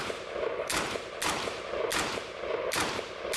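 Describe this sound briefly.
Suppressed AK-104 rifle in 7.62x39mm firing: a few single shots.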